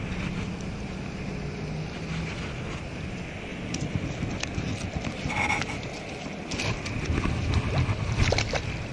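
Wind buffeting the microphone in a steady rumble, with scattered light clicks and knocks from handling the gear in the second half.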